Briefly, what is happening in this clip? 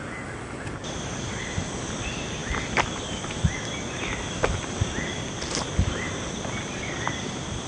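Outdoor garden ambience: a steady high-pitched insect drone with frequent short chirps over it, and scattered sharp clicks.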